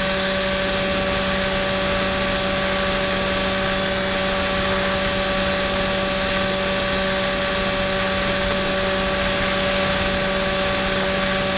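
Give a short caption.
FPV model airplane's motor and propeller running steadily, heard close up from the camera on board, over a rush of wind. A high whine above it wavers up and down in pitch.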